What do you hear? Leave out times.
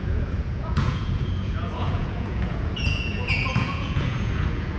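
A volleyball being hit and bouncing during play, with a dozen or so sharp irregular smacks, a few short high squeaks, and people's voices in the background.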